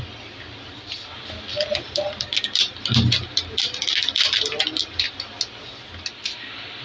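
A spoon clicking and tapping against a spice container while ground spices are added to meat in a pot: a quick run of small sharp clicks and rattles over a few seconds, with one soft low thump in the middle.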